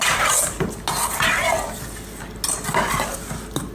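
Metal spoon scraping and clinking against a stainless steel mixing bowl in irregular strokes, stirring raw chicken drumsticks in a spice marinade.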